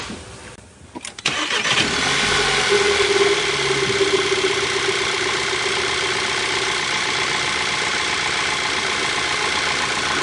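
Volkswagen Jetta GLI's four-cylinder engine starts about one and a half seconds in and then idles steadily. It is running pretty good, without the misfire, after work on its coil connectors.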